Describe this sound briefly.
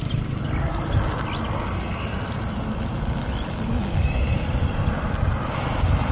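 Wind rumbling unevenly on the microphone of a moving bicycle, with the light rattle and rolling of the bike on a concrete road.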